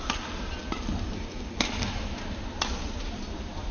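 Badminton rackets striking the shuttlecock in a rally: three sharp cracks, a second or so apart, over a low steady arena hum.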